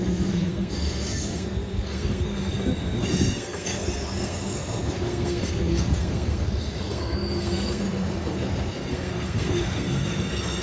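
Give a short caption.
Freight train's tank cars and covered hoppers rolling past on a curve: a steady rumble of steel wheels on the rails, with high-pitched wheel squeal coming and going as the wheels grind through the curve.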